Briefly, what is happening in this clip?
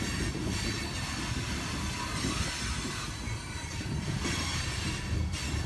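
Loaded coal hopper cars rolling past, their steel wheels squealing against the rail in a curve: several high, steady squeal tones over the low rumble of the heavy cars.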